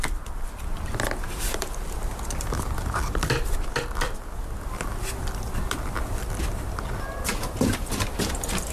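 Toy poodle puppy's paws and claws tapping and pattering on wooden deck boards: scattered light clicks, coming quicker near the end as the puppy runs and pounces. A steady low rumble underlies it.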